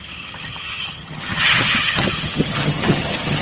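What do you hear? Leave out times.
Skis sliding and turning through snow on a steep descent, with a rush of wind.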